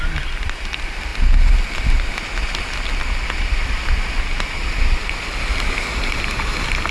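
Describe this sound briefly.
Wind buffeting the microphone in irregular low gusts, over the steady hiss of surf breaking on the beach.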